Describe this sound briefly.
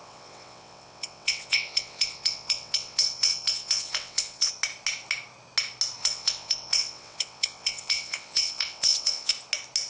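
Copper-tipped knapping tool clicking against the edge of a Florida coral biface as platforms are ground and set up.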